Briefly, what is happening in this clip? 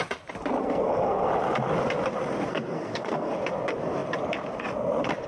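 Skateboard wheels rolling hard over rough concrete and asphalt, close up. The rolling is broken by many sharp clacks and knocks as the board is popped, hits the ledges and lands.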